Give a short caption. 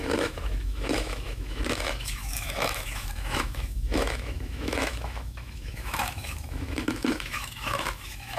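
A thin sheet of carbonated ice snapped with the teeth.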